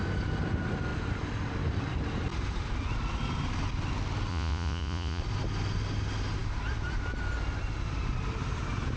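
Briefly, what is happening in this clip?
Motorcycle being ridden on the road: engine and road noise, loud and steady, with a few faint falling whines.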